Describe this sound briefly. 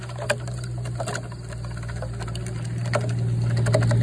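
Bumblebees buzzing as they are shaken out of a plastic vacuum-collection bottle into a nest box.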